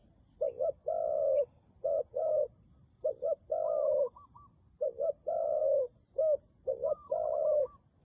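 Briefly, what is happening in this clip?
Spotted dove cooing over and over in short phrases of low coos.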